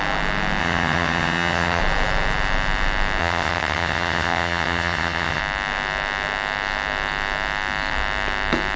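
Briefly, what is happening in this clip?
Steady electrical buzz with many overtones, a constant background noise.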